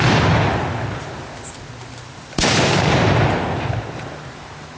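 Ceremonial salute shots from charges set on the ground and lit one at a time with a long pole: a sharp bang about two and a half seconds in, its echo fading over a couple of seconds, after the fading tail of the previous bang. The shots follow each other roughly every three seconds.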